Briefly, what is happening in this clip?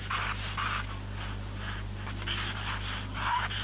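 Willow charcoal stick scratching across paper in a series of short, quick strokes as lines are sketched, over a low steady hum.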